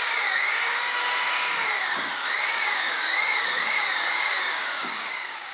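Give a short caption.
Electric drill with a paddle mixer stirring sugar into wormwood extract in a plastic drum.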